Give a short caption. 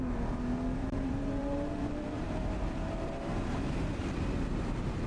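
BMW M340i's turbocharged inline-six accelerating hard through a valved free-flow exhaust with the valves open, heard from inside the cabin with the windows down.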